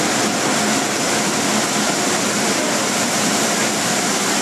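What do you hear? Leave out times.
Car wash air blowers running with a loud, steady rush.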